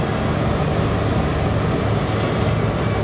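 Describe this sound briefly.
Combine harvester running.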